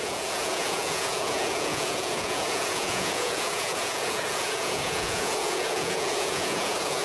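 Tornado-strength wind and driving rain, a loud steady rush that never lets up, with gusts buffeting the microphone.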